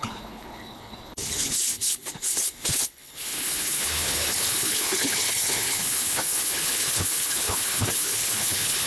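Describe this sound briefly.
Water running into a steel sink over an aluminium pressure cooker, a steady rushing hiss.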